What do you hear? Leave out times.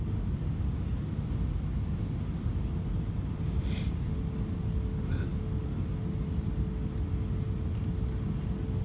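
Steady in-flight cabin noise of an airliner: a deep engine and airflow rumble with a steady hum that drifts slightly up in pitch. A few faint clicks.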